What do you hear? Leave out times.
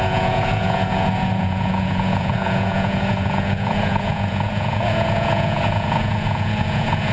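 In-cabin sound of a race-prepped 1994 Mazda Miata's 1.8-litre four-cylinder engine under hard track driving, its pitch climbing several times under acceleration and dropping back in between.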